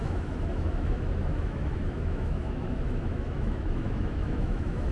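Steady low rumble and hum of railway-station ambience, with no single event standing out.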